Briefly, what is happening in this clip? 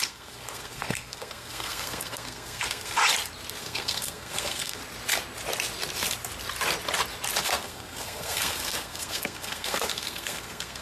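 Wet mud squishing and crackling as hands and bare feet press and knead it into mud-caked mesh sneakers.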